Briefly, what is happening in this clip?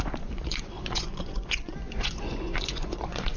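Close-miked chewing of salmon-wrapped sushi, a steady run of small mouth clicks throughout.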